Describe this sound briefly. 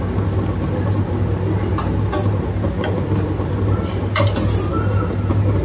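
Steel spoon clinking and scraping against a stainless steel saucepan while jalebis are pressed down into sugar syrup.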